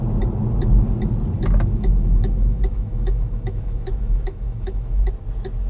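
Car turn indicator ticking steadily, about two and a half ticks a second, stopping near the end. Under it is the low rumble of the engine and road noise inside the car.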